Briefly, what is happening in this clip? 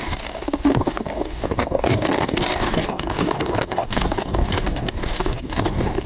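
Handling noise from a small camera being carried and fumbled.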